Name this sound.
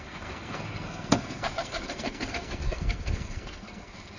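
pigeon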